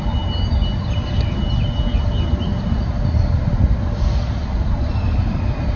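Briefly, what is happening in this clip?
Steady low outdoor rumble, like distant traffic.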